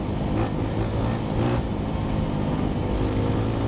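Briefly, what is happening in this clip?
Honda CRF100F dirt bike's single-cylinder four-stroke engine running on a trail ride, its pitch rising and falling as the throttle is worked, with wind and trail noise on the bike-mounted microphone.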